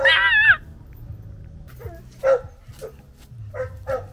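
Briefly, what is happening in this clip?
Pomeranian giving a series of short, high barks and yips.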